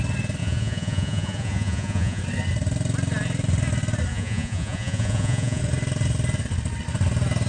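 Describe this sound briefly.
A small motorcycle engine running slowly amid outdoor crowd voices and shouting.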